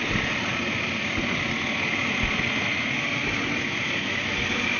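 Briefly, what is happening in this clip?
Small electric motors and gearboxes of 1/10-scale RC crawler trucks whining as they drive over dirt, the pitch shifting with throttle, over a noisy outdoor hiss.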